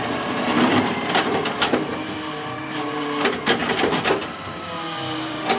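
Automated side-loading garbage truck working its lifting arm: the engine and hydraulics run steadily under load as the arm raises a wheeled cart to tip it into the hopper. Several sharp clunks and knocks are heard along the way.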